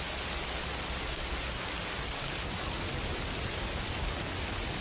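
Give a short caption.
Steady rain falling and pattering on surfaces, an even hiss with a low rumble underneath.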